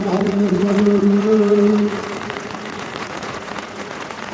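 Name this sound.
chant, rain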